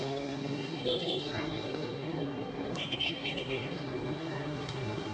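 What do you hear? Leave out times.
Steady city street traffic and engine hum heard on the move through a busy motorbike street.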